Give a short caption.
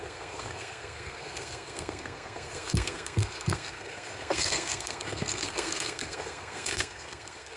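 Stream water running and gurgling through a small beaver dam swollen by rain, with frequent sharp splashes and knocks, irregular and some much louder than others, from sticks and mud being raked out of the dam.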